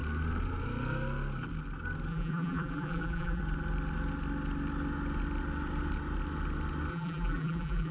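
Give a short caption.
Honda NT700V Deauville's 680 cc V-twin engine running under way.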